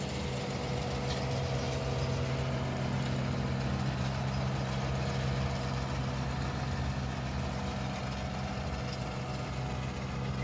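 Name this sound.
engine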